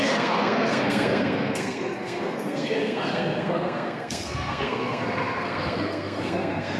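Indistinct voices echoing along a school corridor, with a few sharp clicks scattered through.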